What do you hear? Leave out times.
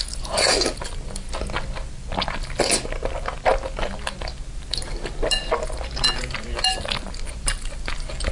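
Close-miked chewing and biting of shrimp and spicy noodles: a steady run of small wet mouth clicks and crunches, louder now and then.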